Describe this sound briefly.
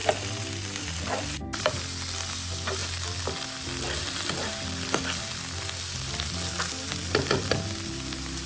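Catfish pieces coated in a lemongrass spice paste sizzling in hot oil in a frying pan as they are stir-fried, with a spatula scraping through them and now and then clicking against the pan.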